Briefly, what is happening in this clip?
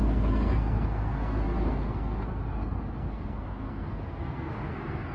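Road traffic passing close by: trucks and cars driving past, with a steady rumble of tyres and engines.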